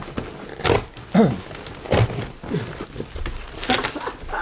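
Large taped cardboard shipping box being pulled open by hand: a handful of sharp knocks and thumps as the flaps are bent back, with rustling of the cardboard and the bubble wrap inside.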